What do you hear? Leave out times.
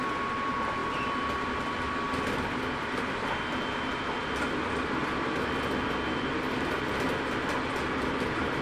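Running noise inside a Hokuso 7300-series electric train (Toyo GTO-VVVF) at high speed: a steady rumble of wheels on rail, with a high motor whine that rises slightly in pitch as the train speeds up.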